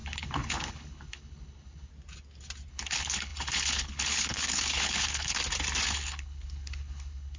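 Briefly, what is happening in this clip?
Crinkling and rustling of a clear plastic cellophane package being handled, in two stretches of small crackles with a quiet pause between, over a steady low hum.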